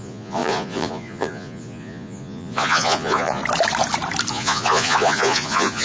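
Water sloshing and splashing as a hand stirs through a plastic basin of muddy water, starting about two and a half seconds in, after two faint knocks.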